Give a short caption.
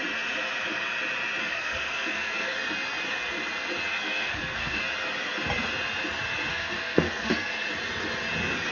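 Electric hand mixer running steadily, its beaters creaming softened butter and sugar in a ceramic bowl.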